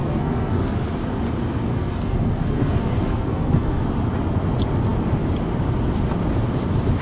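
Steady low rumble of a car driving, heard from inside the cabin: engine and road noise. It cuts off shortly before the end.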